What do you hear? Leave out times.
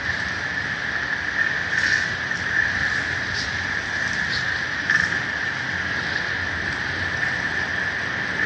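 Harbour water lapping against a floating pier, picked up partly by an underwater hydrophone.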